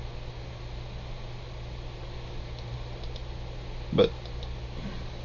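A steady low electrical hum, with a few faint computer-keyboard clicks as a web address is typed.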